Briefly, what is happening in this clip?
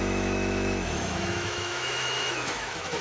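Two-stroke engine on a dyno being spun up.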